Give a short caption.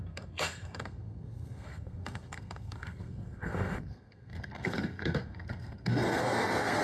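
Scattered clicks and knocks of handling.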